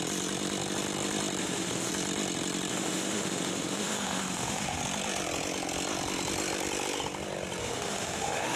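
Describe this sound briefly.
Chainsaw running at a steady pitch.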